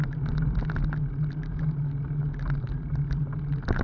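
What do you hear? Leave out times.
Bicycle rolling over a rough dirt forest track, picked up by a camera mounted on the bike: a steady rumble of tyres and frame vibration, with scattered knocks and rattles from bumps and ruts.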